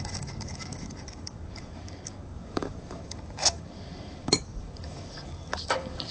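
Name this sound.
wire strippers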